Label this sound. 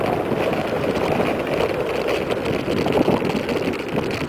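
wind noise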